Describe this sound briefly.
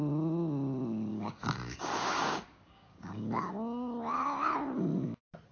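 Domestic cat yowling.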